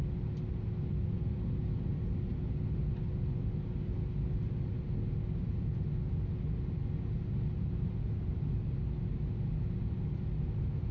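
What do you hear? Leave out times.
Cabin noise of an Airbus A320 on the ground with its jet engines idling.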